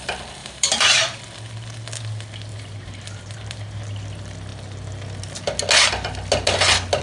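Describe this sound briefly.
A metal utensil stirring and tossing spaghetti through tomato sauce in a stainless steel sauté pan.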